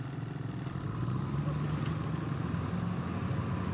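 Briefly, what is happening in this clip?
Tractor engines running while the tractors work a flooded rice paddy on cage wheels.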